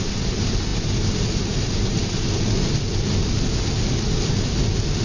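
Steady road noise inside a 2020 Tesla Model 3 driving at highway speed on a rain-soaked road: tyres on wet asphalt and rain spray. The car has no engine sound, so the noise is a deep rumble with an even hiss over it.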